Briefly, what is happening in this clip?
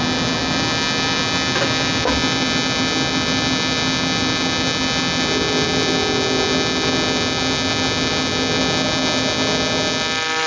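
Dual-resonant solid-state Tesla coil firing, its spark discharges making a steady, pitched electric buzz.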